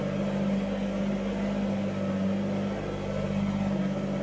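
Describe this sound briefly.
Kubota BX compact tractor's small three-cylinder diesel engine running steadily while driving with a loaded front-end bucket.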